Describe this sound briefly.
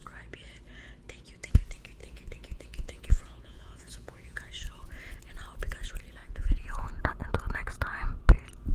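A person whispering close to the microphone.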